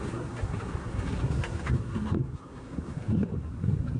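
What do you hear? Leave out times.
Footsteps on a paved walkway with handheld-camera rumble and rustle as someone walks, the thuds coming unevenly.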